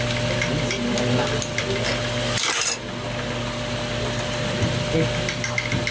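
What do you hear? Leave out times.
Small metal snap-fastener parts clicking and fabric rustling as they are handled by hand, over a steady background hum.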